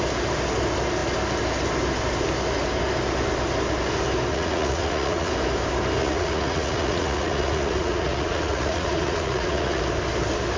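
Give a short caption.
Stone slinger truck running steadily, its conveyor throwing a continuous stream of 3/4-inch crushed stone that showers onto the gravel trail ramp.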